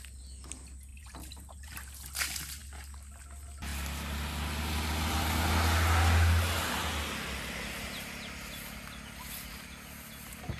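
A vehicle passing by, its noise swelling to a peak about two-thirds of the way through and then fading, over a low steady hum. A few light clicks come near the end.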